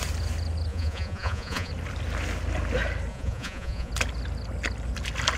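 Hands groping and splashing in shallow muddy water: faint sloshing with a few sharp little splashes.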